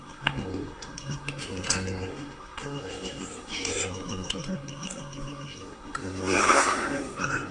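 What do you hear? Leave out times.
Close-up chewing of fried chicken.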